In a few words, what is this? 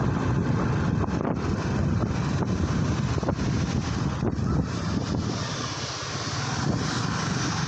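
motorcycle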